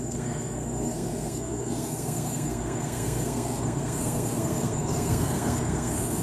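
Foam brush wiping polyurethane across a stained plywood tabletop: soft rubbing strokes about once a second over a steady background hiss.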